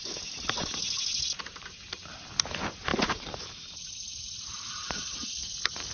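Steady high hiss of insects in summer foliage, with scattered clicks and knocks from casting and handling a fishing rod and spinning reel. The loudest is a short clatter about three seconds in.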